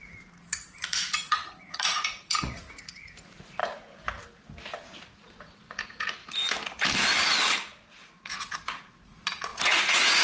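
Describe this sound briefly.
A hand ratchet wrench clicks in quick, irregular runs as the intake runner's 12 mm bolts and nuts are backed off.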